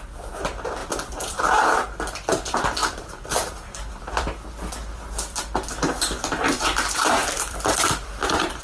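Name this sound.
cardboard box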